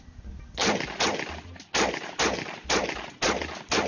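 Rapid semi-automatic fire from a CSA VZ58 rifle in 7.62×39: seven sharp shots about half a second apart, starting about a second in.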